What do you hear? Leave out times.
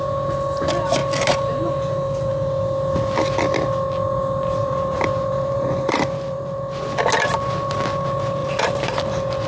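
A steady hum at two pitches.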